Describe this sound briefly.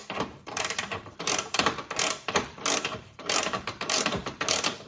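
Hand tool turning a bolt to draw a nutsert flush into steel sheet metal, with a bolt, nut and washers used as a makeshift dimple die.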